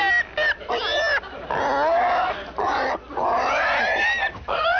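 Pig squealing in a string of about six short, high calls, each bending up and down in pitch.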